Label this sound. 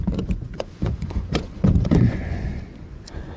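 kayak gear handling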